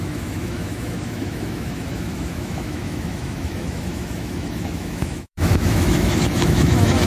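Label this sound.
running water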